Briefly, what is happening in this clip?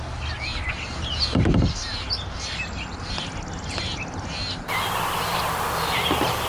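Kayak paddling: the paddle dipping and stroking through the water.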